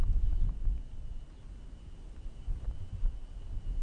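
Wind buffeting the microphone: a loud, uneven low rumble that eases off a little past the middle.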